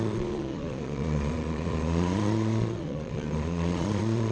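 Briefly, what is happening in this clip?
Detroit Diesel 3-53 three-cylinder two-stroke diesel in a Clark 664B skidder, running under load as the skidder travels, heard right beside its exhaust muffler.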